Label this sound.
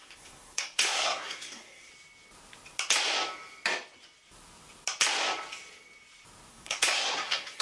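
air rifle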